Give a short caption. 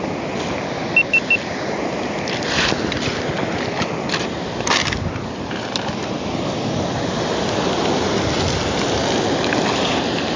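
Surf breaking and washing up a pebble beach: a steady rush that swells and eases slowly.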